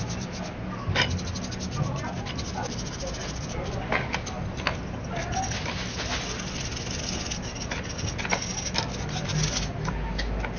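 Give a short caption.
Stiff brushes scrubbing an old electric drill's greasy metal housing and parts in a basin of liquid: a wet, scratchy bristle scrubbing with frequent small clicks and clinks of metal parts knocking together.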